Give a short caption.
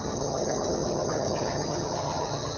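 A train passing close by.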